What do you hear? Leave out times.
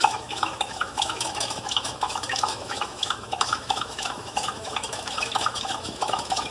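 Border Collie lapping water from a large stainless steel bowl: a rapid, irregular run of wet laps and small clicks against the metal.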